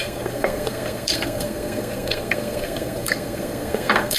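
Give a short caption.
Close-miked mouth sounds of a person eating king crab meat dressed in butter sauce.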